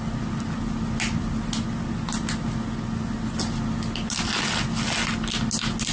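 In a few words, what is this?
treat pouch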